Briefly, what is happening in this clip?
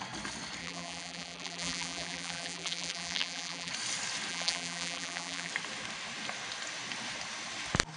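Sliced onions sizzling as they begin to fry in hot ghee, a soft, even crackle.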